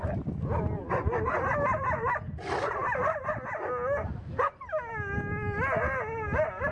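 Dogs whining and howling at a sea lion in high cries that waver up and down in pitch, broken by a few sharp barks.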